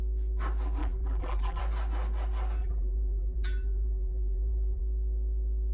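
A cleaver sawing back and forth through a baked chicken on a wooden cutting board, in quick strokes about five a second for two seconds or so, then stopping. A single light clink comes about three and a half seconds in, over a steady low hum.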